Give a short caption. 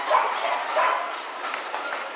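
Dog-show hall din: crowd chatter with a dog barking several times among it.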